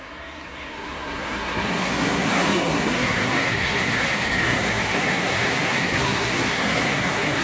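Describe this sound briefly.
N700-series Shinkansen train running through the station at speed.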